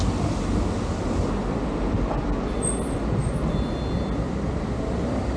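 Steady low rumble of road vehicle noise.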